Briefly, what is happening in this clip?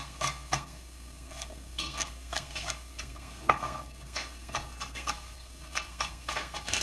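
Kitchen knife chopping and mincing crushed garlic cloves on a plastic cutting board.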